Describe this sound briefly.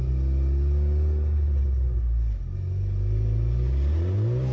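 Ford EcoBoost turbocharged engine pulling hard through several bursts of acceleration, its note climbing and dropping back at each shift or lift-off, with sharp turbo blow-off valve releases at those moments. Heard from inside the car.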